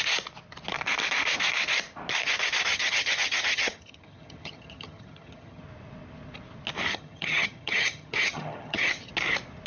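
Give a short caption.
Hand sanding a thin plastic servo cover's edges and corners with 220-grit sandpaper on a small sanding block.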